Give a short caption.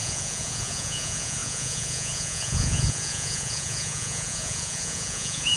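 Outdoor rural ambience.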